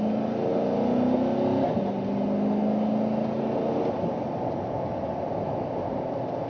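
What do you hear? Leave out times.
2020 Corvette C8's 6.2-litre V8, heard from inside the cabin, pulling the car along with road noise.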